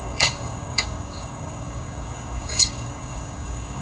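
Three sharp clicks from small metal hardware being handled: the loudest about half a second in, a fainter one at about a second, and a short rattling click near three seconds.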